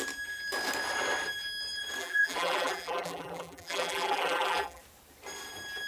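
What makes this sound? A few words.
RC truck motor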